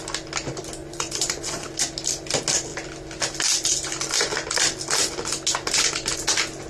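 Clear plastic toy packaging being handled, giving irregular crinkles, rustles and light clicks.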